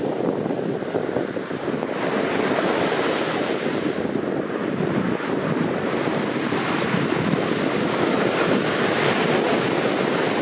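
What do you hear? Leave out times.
Ocean surf breaking and foam washing up the sand, with wind buffeting the microphone.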